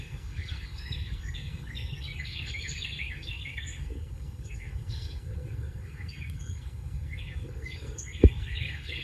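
Songbirds chirping and singing in quick repeated phrases over a steady low rumble, with one sharp click or knock near the end.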